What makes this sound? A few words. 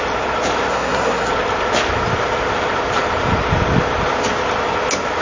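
electrical plug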